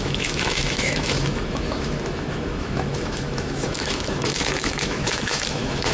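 Masking tape and paper wrapping crinkling and tearing as they are peeled off a cardboard tube. The crackles come scattered, with a quieter stretch in the middle and a busier run of them a little past two thirds of the way through.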